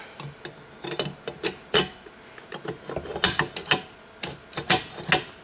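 Fixed scroll of a scroll compressor being set down over the orbiting scroll and worked into place by hand: irregular metal clinks, knocks and scraping as the two scrolls mesh, with several sharper knocks in the second half.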